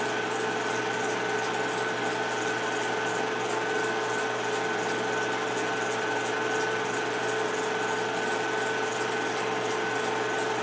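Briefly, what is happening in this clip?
Motion-picture projector running steadily: a constant mechanical whir with a steady hum and a fast, even flutter.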